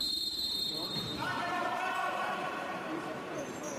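Referee's whistle blown once, a sudden shrill blast of about a second just after the start, followed by a voice calling out.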